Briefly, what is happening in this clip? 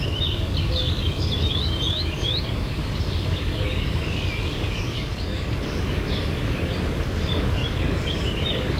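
Songbirds chirping in quick runs of short, high notes, over a steady low rumble.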